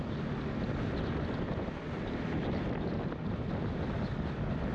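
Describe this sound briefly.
ATV engine running steadily while riding, its low drone constant throughout, with heavy wind noise buffeting the microphone.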